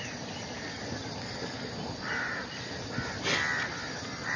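A crow cawing, three short calls starting about two seconds in.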